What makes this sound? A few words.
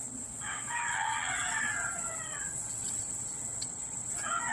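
rooster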